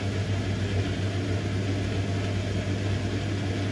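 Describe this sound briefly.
Bosch front-loading washing machine on its wool cycle: the drum turns slowly with water sloshing over a steady low hum as it distributes the load before the final spin.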